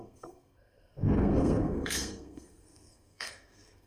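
Kitchen utensils and cookware being handled: a loud, low rushing scrape a little over a second in that fades over about a second, with a sharp click near its peak and another sharp click about three and a half seconds in.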